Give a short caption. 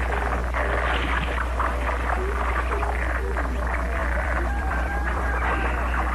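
Motorboat engine running.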